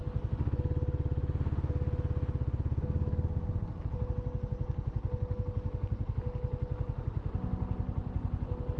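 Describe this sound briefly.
Motorbike engine running while riding on a wet road, its note rising and falling with speed. A faint short beep repeats at an even pace throughout.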